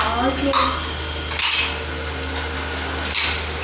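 Plastic toy dishes and cups knocking and clattering as small children handle them on a hard floor: three sharp knocks spread through a few seconds, over a low steady hum.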